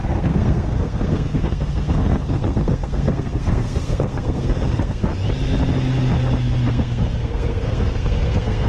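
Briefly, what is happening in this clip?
Triumph Street Triple's inline three-cylinder engine running under way, heard with wind noise on the helmet microphone.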